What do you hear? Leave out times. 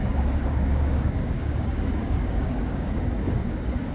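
Steady city traffic noise.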